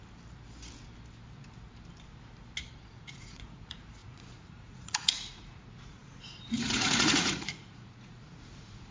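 Electric sewing machine stitching through fabric in one short burst of about a second, starting nearly seven seconds in. Before it come a few sharp clicks.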